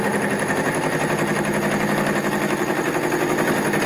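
Hole saw in a milling machine cutting a notch into a metal tube, a rapid rattling chatter over the machine's steady running. The cutting noise drops off just after four seconds in.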